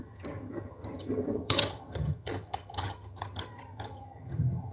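Kerupuk cracker crunching as it is broken and eaten: a run of sharp, crisp cracks. A short low hum near the end.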